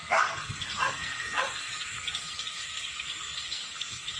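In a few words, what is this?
dog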